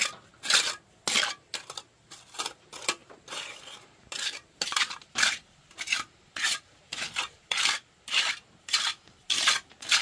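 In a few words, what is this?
trowel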